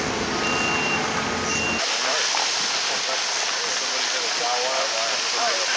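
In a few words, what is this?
backup alarm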